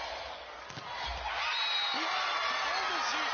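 Volleyball rally in an indoor arena: a sharp hit of the ball about half a second in, then the crowd and players' voices get louder and stay loud, with shoes squeaking on the hardwood court.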